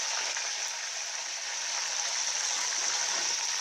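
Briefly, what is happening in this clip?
Whole chicken frying in hot oil in a metal pot: a steady sizzle, with a few faint knocks as a metal utensil turns the bird against the pot.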